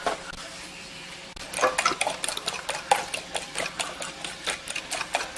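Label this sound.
kitchen utensils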